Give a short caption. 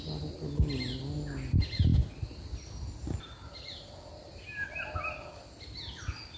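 Birds chirping with many short, high, falling notes over quiet outdoor background. A few dull low thumps break in.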